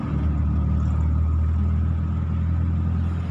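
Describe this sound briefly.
Vehicle engine running steadily at road speed, a continuous low drone, while pulling a heavy load of roofing sheets and steel tubing.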